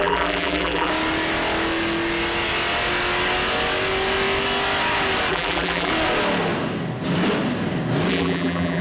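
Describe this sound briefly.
383 cubic-inch small-block Chevy stroker V8 with a carburettor, running on an engine dyno. It idles, is revved in a few short blips.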